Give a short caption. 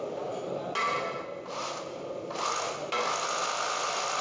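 Cordless drill boring into a wall: a few short spurts.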